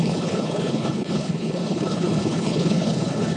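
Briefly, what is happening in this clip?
Helicopter engine and rotor noise heard from inside the cabin: a steady, loud drone with faint, steady high whine tones above it.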